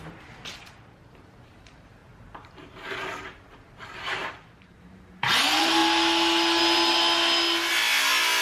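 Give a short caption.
A few short scratching strokes as layout lines are drawn on a pine board along a metal straightedge.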